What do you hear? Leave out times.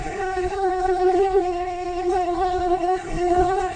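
Mosquito in flight: a steady high-pitched whine from its wingbeats, wavering slightly in pitch and loudness.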